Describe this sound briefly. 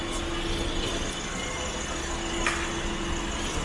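Road traffic: a steady low rumble of vehicles.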